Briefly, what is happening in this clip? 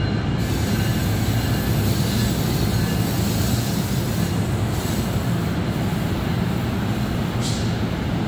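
Departing NJ Transit MultiLevel bi-level coaches rolling past on the platform track.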